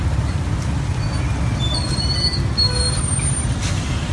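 Steady low rumble of a motorbike ride through slow street traffic: the motorbike's engine and road noise, with a few short, faint high squeaks.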